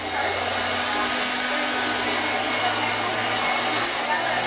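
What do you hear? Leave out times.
Handheld hair dryer blowing steadily while hair is blow-dried over a round brush.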